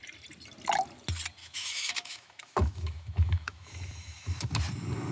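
Water poured from a pot into an insulated cooking cup, among several sharp clicks and knocks of camp cookware being handled.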